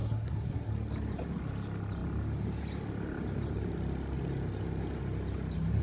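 Small tour boat's engine running steadily, a low hum.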